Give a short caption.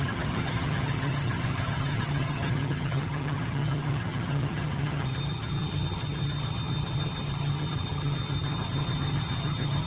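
Electric motors of a home-built magnet engine rig running with a steady low hum.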